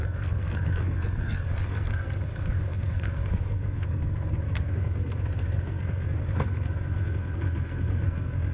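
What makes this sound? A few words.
fishing reel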